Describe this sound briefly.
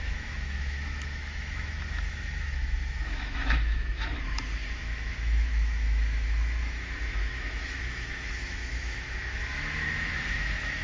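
Snowmobile engine running under way, with low rumble and buffeting on the microphone and a whining tone that rises for a while.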